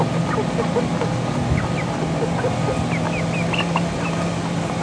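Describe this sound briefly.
A flock of 11-week-old chickens clucking and peeping, with many short calls scattered throughout, over a steady low hum.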